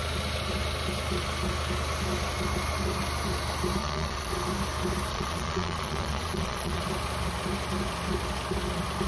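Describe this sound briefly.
Nissan Serena (PC24) engine idling with an abnormal bubbling noise from the intake system, like water boiling.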